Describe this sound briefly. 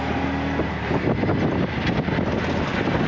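Auto-rickshaw engine running while under way, with wind buffeting the microphone.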